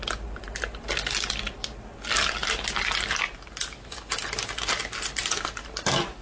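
Packaging crinkling and rustling in the hands, first the plastic bag of vacuum-packed rice cakes and then a paper sauce-powder sachet, with kitchen scissors snipping the sachet open. The crackles come in irregular clusters, densest a little past two seconds in, with a couple of sharper clicks near the end.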